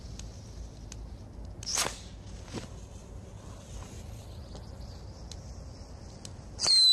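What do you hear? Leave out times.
Firecrackers going off.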